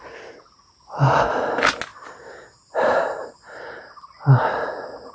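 A person breathing hard after exertion, with three loud breaths about a second and a half apart and softer breaths between them. A steady high insect chirr runs underneath, and there is one sharp click about one and a half seconds in.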